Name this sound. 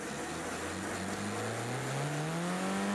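car engine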